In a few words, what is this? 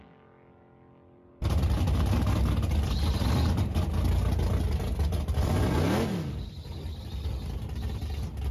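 car engine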